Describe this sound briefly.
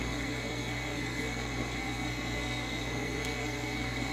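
Steady machine hum with a hiss, from a running indoor appliance.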